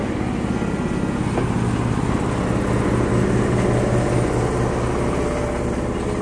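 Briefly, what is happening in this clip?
Jōmō Electric Railway electric train running through the station.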